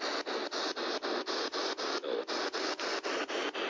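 P-SB7 spirit box sweeping through the radio band: a steady hiss of static broken by short dropouts about five times a second as it jumps from station to station.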